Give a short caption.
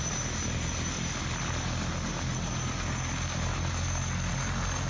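Bell 214B helicopter running on the ground.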